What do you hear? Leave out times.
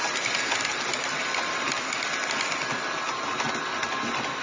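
HO scale model freight train rolling past on the track: a steady running whirr with frequent sharp clicks of the wagon wheels crossing rail joints.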